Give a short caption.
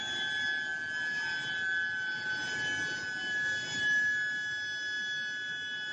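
Induction heating coils of a steel billet preheating line giving a steady high-pitched whine with several overtones, over a broad mechanical noise from the line.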